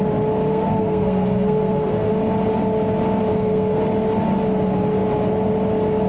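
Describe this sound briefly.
Krone Big X self-propelled forage harvester chopping corn under load, heard inside its cab: a loud, steady machine drone with an even whine over it.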